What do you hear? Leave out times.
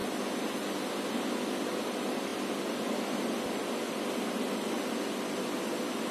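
Steady, unbroken rushing noise of aquarium water flow from the tank's filter pump, with a faint hum under it.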